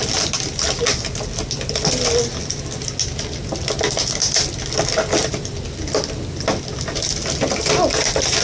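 Clear plastic toy packaging crinkling and crackling as it is handled and pulled open, with many sharp crackles.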